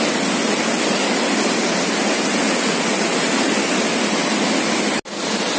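Close-up roar of a large waterfall, a loud, steady rush of falling water in spate with monsoon flow. It briefly cuts out about five seconds in.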